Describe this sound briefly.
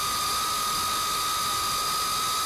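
FPV quadcopter's brushless motors and propellers whining steadily in flight, a high held tone over a rushing hiss with the pitch nearly level.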